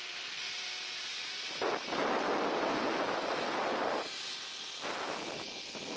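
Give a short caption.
Wind rushing and buffeting over the microphone on a fast zipline ride.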